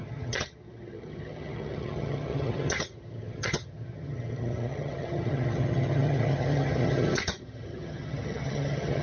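Power staple gun firing staples through thick alligator-pattern upholstery vinyl into a wooden seat base: four sharp snaps, two of them close together about three seconds in, over a steady low hum.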